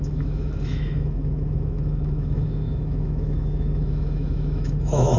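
Pickup truck's engine idling, a steady low rumble heard inside the cab.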